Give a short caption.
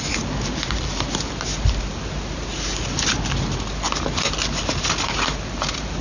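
Origami paper crinkling and rustling under the fingers as it is folded and creased, in faint, irregular small crackles.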